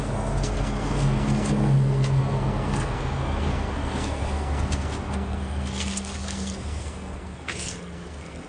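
A passing motor vehicle's engine drone. The low hum grows louder, drops in pitch about two and a half seconds in as it goes past, then fades away. A few light clicks come near the end.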